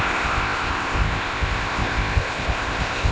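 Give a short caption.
Heritage EMD diesel-electric locomotives running, a steady low engine rumble, with wind buffeting the microphone.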